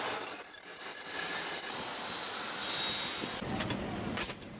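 Bench drill press running and drilling into a metal fan motor end cover, with a steady high-pitched squeal for about a second and a half as the bit cuts, stopping suddenly. Near the end, a few sharp metal clicks about twice a second.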